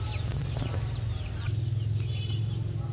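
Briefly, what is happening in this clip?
A hen and her young chickens calling and clucking.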